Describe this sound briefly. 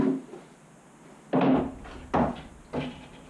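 A string of irregular wooden knocks and clunks from handling a large plywood-and-MDF workshop table.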